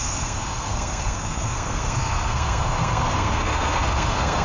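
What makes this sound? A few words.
water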